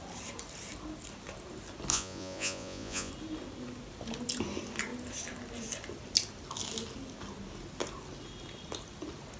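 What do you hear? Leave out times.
Close-miked eating of fried momos: bites and chewing with many short, sharp crunchy clicks.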